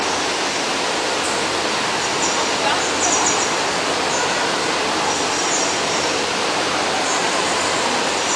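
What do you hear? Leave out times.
Rainforest-hall ambience: a steady soft hiss.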